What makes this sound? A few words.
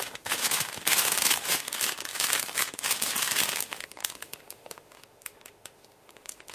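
plastic packaging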